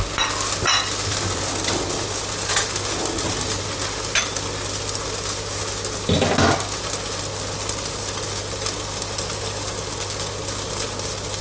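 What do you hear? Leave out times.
Pancake batter sizzling steadily in a frying pan on the stove, with a few sharp clicks and knocks.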